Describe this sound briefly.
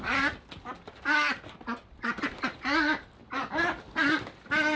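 A hen runner duck quacking loudly and repeatedly, about fifteen harsh quacks, some in quick pairs.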